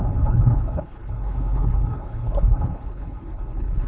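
Muffled underwater rumble from a camera submerged in river water, with faint steady hum lines and an occasional click.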